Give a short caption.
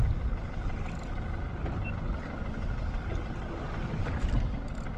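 Fishing boat's engine running steadily, a low continuous rumble with wind and water noise over it.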